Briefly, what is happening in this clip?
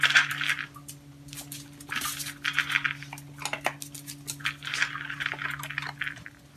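A dog sniffing and snuffling at a tile floor in several bouts, with sharp clicks from its claws and movements on the tiles. A steady low hum runs underneath.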